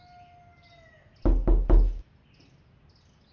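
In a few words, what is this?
rooster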